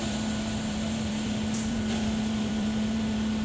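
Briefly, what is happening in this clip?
Concrete mixer trucks running in a ready-mix plant yard: a steady diesel drone with a constant hum, and engine pitch rising and falling.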